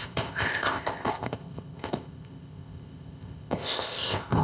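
Handling noises: a few light clicks and rustles, then after a lull a brief rustle and a single sharp knock near the end, the loudest sound here.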